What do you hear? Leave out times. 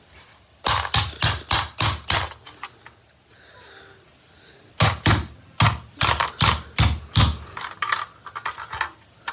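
Screwdriver striking a red sheet-metal toy car again and again, denting the body.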